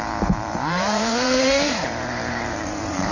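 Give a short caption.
Small nitro engine of an RC car running hard, revving up and down as the car drives over dirt toward and up a jump.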